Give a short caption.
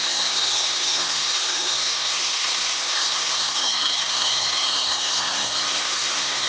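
Doliz BA670 550 W impact drill boring a 25 mm spade bit into hardwood.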